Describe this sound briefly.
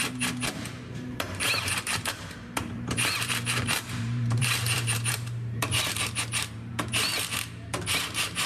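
Cordless impact driver hammering in short rattling bursts, one after another, as it runs the valve body bolts into the transmission case.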